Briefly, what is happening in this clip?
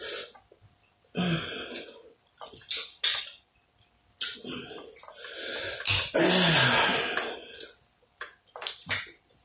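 Close-miked eating of a seafood boil: chewing and lip-smacking in short bursts, with sharp crackles as shrimp and crab are pulled apart by hand.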